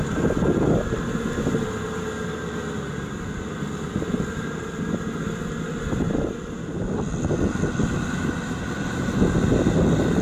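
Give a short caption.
Kubota M6040SU tractor's four-cylinder diesel engine running steadily under load while it pulls a rotary tiller through a wet paddy field.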